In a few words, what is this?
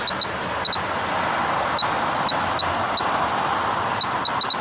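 radiation meter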